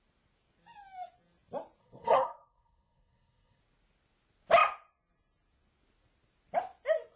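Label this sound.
dog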